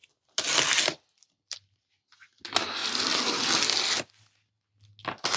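A knife blade slitting the packing tape along the seams of a cardboard box: three scraping cuts, the longest about two and a half seconds in and lasting about a second and a half.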